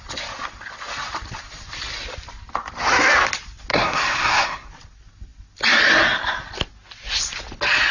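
Cardboard box scraping and rustling as a kitten scrambles around inside it: several scratchy bursts with a few sharp knocks, the loudest about five and a half seconds in.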